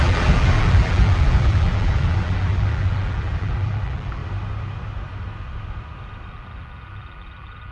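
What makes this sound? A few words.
wind noise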